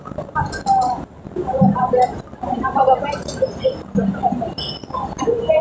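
Indistinct voices of several people close by, in short broken murmured phrases.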